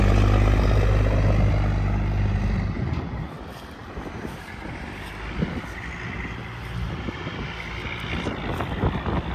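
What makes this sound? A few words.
truck horn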